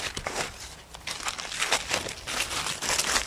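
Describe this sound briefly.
Dry grass and fallen leaves rustling and crackling as a dog noses and pushes through them.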